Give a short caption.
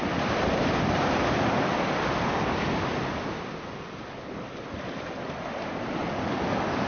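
Ocean surf.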